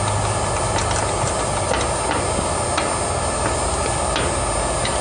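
Steady low hum in the background, with a few light clicks as stiff electrical wires are bent and handled.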